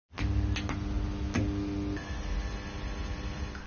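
A brief stretch of dead silence, then quiet room noise with a faint steady hum and a few sharp clicks from operating the computer, the first three within about the first second and a half.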